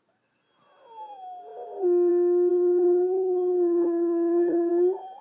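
Pet dog howling. The howl swells in about a second in and slides down in pitch, then holds one long steady note for about three seconds and breaks off with a brief rise at the end. He is howling along to a playback of his own recorded howl.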